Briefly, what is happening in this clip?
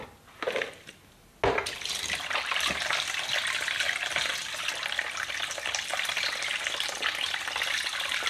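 Kitchen tap running into a plastic bowl while pieces of beef kikil are washed by hand. A few light knocks come first.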